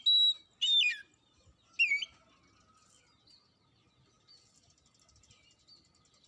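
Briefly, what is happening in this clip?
Oriental magpie-robin (kacer) singing.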